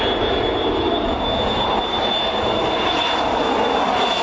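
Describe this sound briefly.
NASA Shuttle Training Aircraft, a modified Gulfstream II jet with twin Rolls-Royce Spey turbofans, taking off.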